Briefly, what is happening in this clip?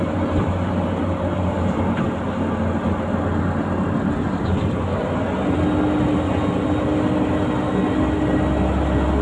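Leyland Olympian double-decker bus on the move, heard from inside: its diesel engine and drivetrain running steadily under way.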